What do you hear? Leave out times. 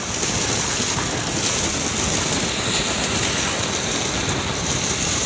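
Lotus 6-gallon wet/dry shop vacuum running steadily, a constant motor whine over a rush of air, as its hose sucks up a pile of dirt and dust from a tile floor.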